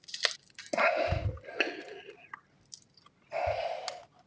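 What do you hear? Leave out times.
Durian husk and fibrous pith being pulled and torn apart by hand: a few short crunching, tearing bursts with a couple of sharp cracks between them.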